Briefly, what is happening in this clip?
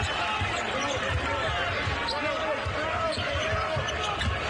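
Basketball dribbled on a hardwood court, with repeated thuds of the ball, sneakers squeaking and a steady arena crowd murmur.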